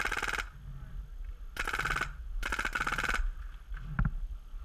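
SmartParts Ion electropneumatic paintball marker firing three rapid strings of shots, the first and last a little under a second long, then a single sharp knock about four seconds in.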